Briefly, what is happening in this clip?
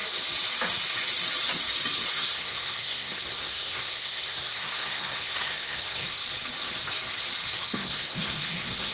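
Vegetables sizzling and steaming in a stainless steel pan over a gas flame: a steady, unbroken hiss, with faint clicks of the utensil now and then.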